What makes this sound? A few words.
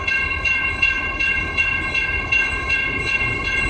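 crossing bell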